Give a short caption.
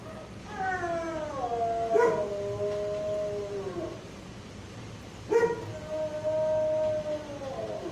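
Shelter dogs howling: long calls that slide down in pitch, overlapping at times.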